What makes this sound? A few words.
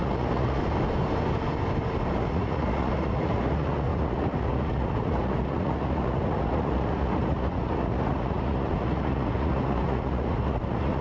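sports car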